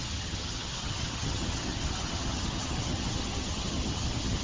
瑞豐村, Luye Township - Cicadas sound
Cicadas sound, Birdsong, Traffic Sound, In the woods
Zoom H2n MS+ XY